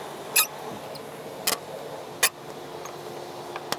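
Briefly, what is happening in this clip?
Sharp clicks and taps of a hand screwdriver and hose clamps as corrugated vacuum hoses are fitted and clamped onto a car wash vacuum dualer. They are scattered and irregular.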